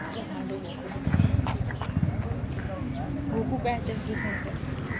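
Indistinct voice sounds with scattered clicks and knocks, and two louder low thumps about one and a half seconds in.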